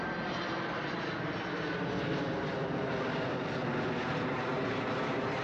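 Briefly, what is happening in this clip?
Steady mechanical running hum and whirr of a JR West 521 series electric train standing at a platform, its on-board equipment and blowers running.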